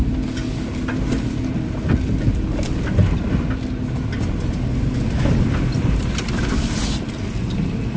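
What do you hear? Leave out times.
Off-road vehicle's engine running steadily at low speed, heard from inside the cabin as it crawls over a rocky trail.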